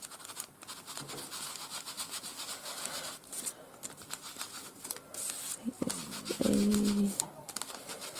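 Quick, scratchy rubbing as a small ink applicator is scrubbed over a die-cut paper rose, applying distress ink. About two-thirds of the way in, a short hummed voice tone sounds over it.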